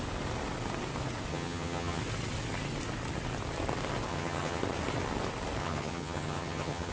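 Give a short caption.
Heavy rain falling and splashing on the street, a steady hiss.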